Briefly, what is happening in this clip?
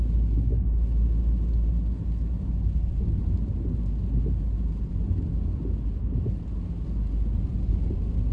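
Car driving, a steady low rumble of engine and road noise that rises and falls a little with the traffic.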